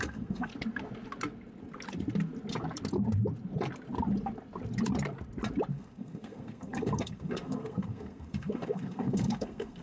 Sound effects > Natural elements and explosions
The sound reproduction of a boiling cauldron, created by recording waves hitting a cavity in the sea rocks. Recorded with a Zoom H1essential